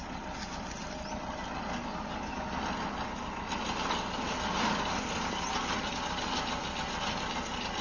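A truck-mounted borewell rig's hoist drawing column pipe up out of a borewell: steady mechanical running with a fine, rapid clatter. It grows louder about three and a half seconds in and ends with one sharp knock.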